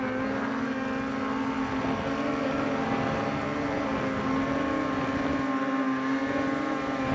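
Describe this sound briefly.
Turbocharged mountain snowmobile engine revving up to high revs and held wide open on a hill climb.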